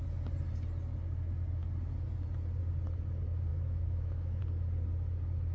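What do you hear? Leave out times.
A steady low hum, with a few faint ticks.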